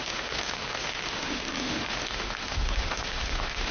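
Rain falling on jungle foliage: a steady hiss of many small drop ticks. A brief low rumble comes about three seconds in.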